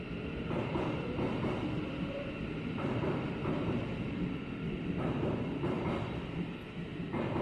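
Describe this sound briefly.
Thameslink Class 700 electric train pulling out of an underground platform: a steady running noise of motors and wheels, with irregular clicks from the wheels on the track.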